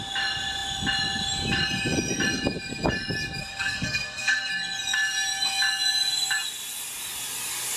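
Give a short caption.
GO Transit bilevel commuter train, cab car leading, pulling in to the platform. Its rumble and wheel noise grow louder as it nears.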